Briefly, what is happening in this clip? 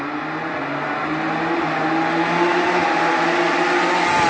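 MotoGP racing motorcycle's four-cylinder engine at high revs, growing steadily louder and creeping up in pitch as it accelerates down the straight.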